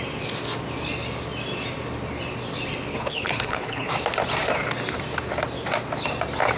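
Small birds chirping over a steady low outdoor background. From about three and a half seconds in come irregular crinkles and clicks of plastic packaging being handled.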